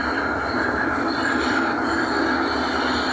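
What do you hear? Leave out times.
Tram wheels squealing on the rails as the tram runs through a tunnel.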